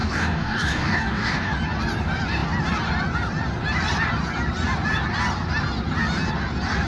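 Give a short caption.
A large flock of snow geese calling overhead, a dense continuous chorus of honking calls.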